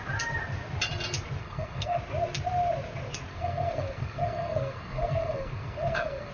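A bird calling: a run of about seven short, evenly spaced calls on much the same pitch, starting about two seconds in, with a few sharp clicks scattered through.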